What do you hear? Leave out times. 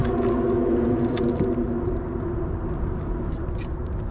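Wind rumbling on the microphone over a steady engine hum that shifts in pitch a few times, with scattered light clicks.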